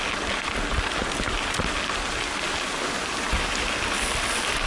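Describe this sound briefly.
Mountain bike tyres rolling over a loose gravel track: a steady crunching hiss, dotted with many small clicks and rattles of stones and the bike.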